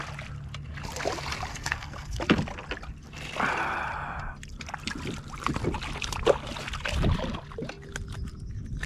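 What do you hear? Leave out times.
Hooked ladyfish thrashing and splashing at the surface beside a kayak as it is reeled in.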